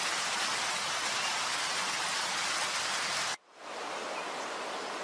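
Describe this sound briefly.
Steady, even hiss of outdoor background noise.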